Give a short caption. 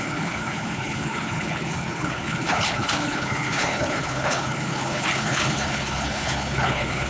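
Diesel engine of a Caterpillar E120B tracked excavator running steadily, with a whine that rises and falls as it works.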